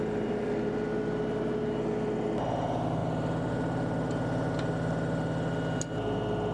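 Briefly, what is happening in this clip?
LS XG3140H compact tractor's diesel engine running steadily under work.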